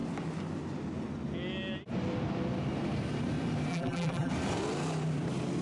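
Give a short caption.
A pack of winged 410 sprint cars racing on a dirt oval, several methanol-burning V8 engines revving up and down through the turns.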